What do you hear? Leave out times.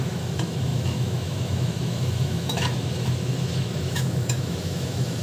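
Sliced onions and whole spices sizzling in hot oil in an aluminium pot as a perforated spatula stirs and scrapes them.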